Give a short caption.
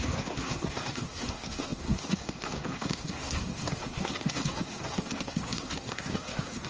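Zwartbles sheep moving over grass close by: a run of soft, irregular steps and rustles from hooves and feet on the turf.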